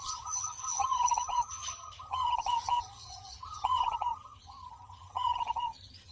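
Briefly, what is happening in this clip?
Pulanggeni perkutut (zebra dove) cooing over and over.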